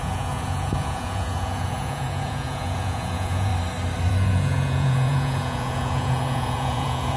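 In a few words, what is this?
heat gun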